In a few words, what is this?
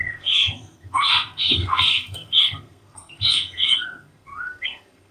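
bird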